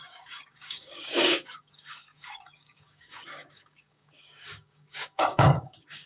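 A hand mixing and pressing flour with water in a steel bowl, with scattered scraping and rustling. There are two louder sudden bumps, one about a second in and one near the end, against a faint steady hum.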